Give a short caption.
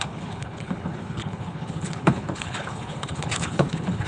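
Steady low rush of wind and sea water around a small outrigger fishing boat.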